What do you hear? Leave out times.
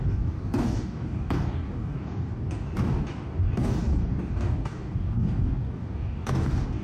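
Boxing gloves landing during sparring: about half a dozen sharp thuds and slaps of punches at irregular intervals.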